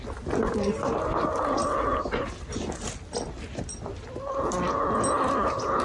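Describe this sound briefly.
Footsteps of a person and dogs crunching on a dry, stony dirt path as they pass close by, a run of scattered crunches and clicks.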